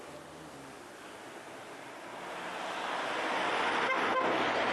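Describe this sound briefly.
A Peugeot van drives past.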